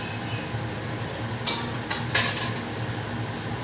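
A metal spoon clinks against a metal cooking pot, once at the start and three times in quick succession about two seconds in, over a steady low hum.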